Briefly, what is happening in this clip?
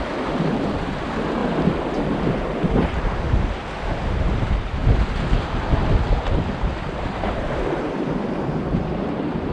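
Sea waves washing and splashing among the concrete tetrapods of a breakwater, a steady surf with wind buffeting the microphone.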